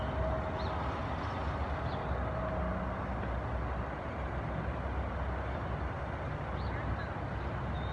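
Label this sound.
wind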